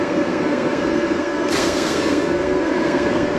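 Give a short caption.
Clear plastic bag crinkling as a TIG torch and its coiled rubber hoses are pulled out and handled.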